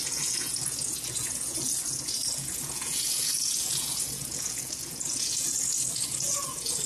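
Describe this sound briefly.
Battered squirrel pieces deep-frying in hot oil in a cast-iron skillet.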